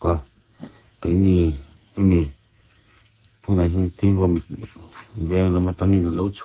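A steady, high, even chorus of crickets running under people talking.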